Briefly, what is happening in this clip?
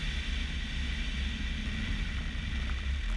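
Light aircraft's Lycoming four-cylinder engine and propeller running in flight, heard from a strut-mounted camera outside the cabin, mixed with steady wind rush over the microphone.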